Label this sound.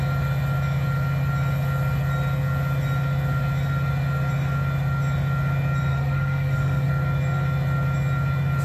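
diesel locomotive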